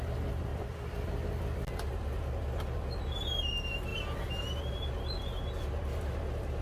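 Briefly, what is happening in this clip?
Fishing boat's engine running steadily under way, a loud low drone.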